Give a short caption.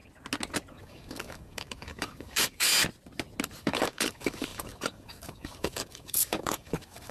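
Hard plastic housing and parts of an LG dehumidifier knocking, clicking and scraping as it is taken apart by hand. The sharp knocks come at irregular intervals, with scraping in between.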